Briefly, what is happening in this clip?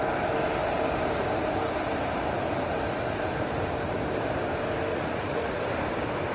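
Airbus A380's jet engines running as it lines up on the runway for takeoff: a steady rush of engine noise with a faint hum.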